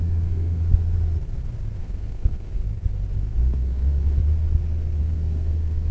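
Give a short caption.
Loaded Hino dump truck's diesel engine running as the truck drives up and passes close by.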